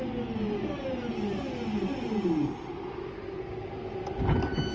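Class 323 electric multiple unit braking to a stop, its traction motors whining down in a series of falling tones. About four seconds in, a knock as the passenger doors release and open, followed by a steady high tone.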